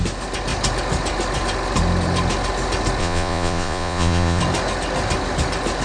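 Diesel engine of a telehandler running at idle; its low note swells briefly about every two seconds, over a fine, even clatter.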